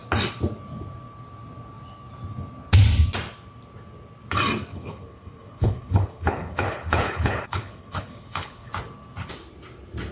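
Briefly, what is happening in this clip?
Kitchen knife chopping garlic on a plastic cutting board.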